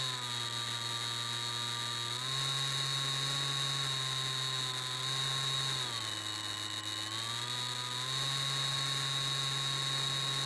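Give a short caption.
Electric motor and propeller of a Bixler 3 RC plane whining at high throttle.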